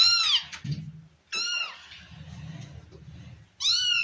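Kitten meowing three times: high, arching meows, a longer one at the start, a short one about one and a half seconds in, and another longer one near the end.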